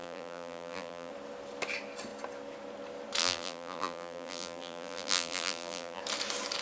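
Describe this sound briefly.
Cardboard box and clear plastic bags being handled and unpacked: irregular crinkling, rustling and small clicks, over a steady low hum.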